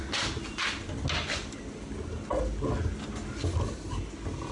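A few separate knocks and clicks of a wooden kitchen cabinet door being handled and opened.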